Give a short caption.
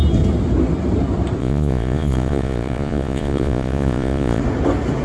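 Mitsubishi IGBT VVVF-controlled 8200-series tram running past, a loud low rumble that fades as it moves away, with a few sharp clicks later on.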